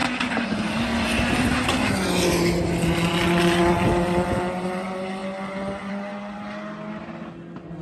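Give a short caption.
A drag car launching off the line at full throttle and accelerating away down the strip: a low rumble.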